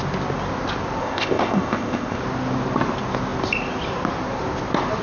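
Tennis ball struck by rackets and bouncing on a hard court: a handful of sharp pops spaced a second or two apart, the loudest about one and a half seconds in and near the end.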